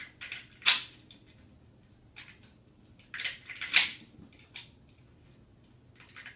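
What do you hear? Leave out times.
Sharp metallic clicks and clacks from a freshly cleaned 9mm pistol being function-checked by hand, the slide and trigger being worked.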